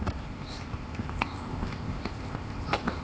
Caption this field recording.
youths playing tennis on two tennis courts, a girl is jogging, someone's practising at the basketball hoop